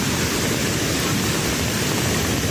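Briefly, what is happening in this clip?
White-water mountain stream and waterfall rushing over boulders: a loud, steady, unbroken rush of water.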